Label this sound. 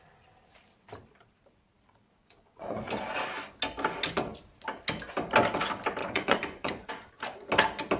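wood lathe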